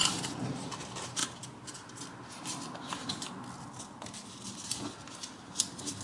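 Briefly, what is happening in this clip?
Origami paper being folded and creased by hand.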